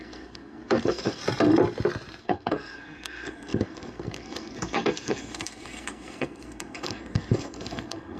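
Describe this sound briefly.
Handling noise: scattered knocks, clicks and crinkling as a phone is set up and an aluminium foil food tray is moved on a table.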